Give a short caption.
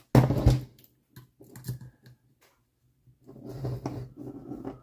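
Handling noise from an RC buggy chassis being shifted and lifted off a paper-covered workbench and turned on its side: irregular rustling and scraping in two stretches.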